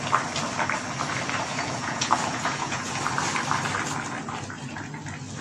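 Water at a rolling boil in a stainless steel saucepan of raw mango slices, a steady bubbling with many small pops.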